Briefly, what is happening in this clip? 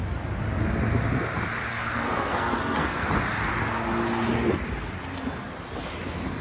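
Road traffic on a city street: a vehicle passes.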